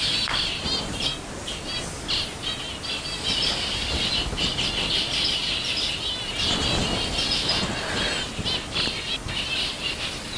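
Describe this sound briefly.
A group of zebra finches calling and chattering, many short notes overlapping with hardly a break.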